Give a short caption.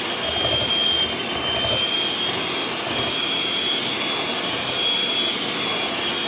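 Electric hand mixer running, its beaters churning cake batter in a glass bowl, a steady motor whine that wavers slightly in pitch over a whirring noise.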